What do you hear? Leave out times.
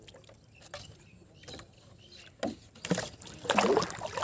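Shallow muddy water splashing and sloshing as a person wades and hauls in a line of plastic-bottle floats.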